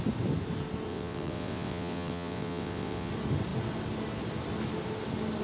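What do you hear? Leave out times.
São Paulo Metro Line 1 train pulling out of an underground station.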